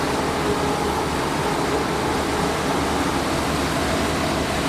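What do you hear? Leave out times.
Class 317 electric multiple unit heard from inside the carriage while running: a steady rumble of wheels and body, with a hum and whine from the traction motors and gearing whose tones shift a little in pitch, and a few faint clicks from the track.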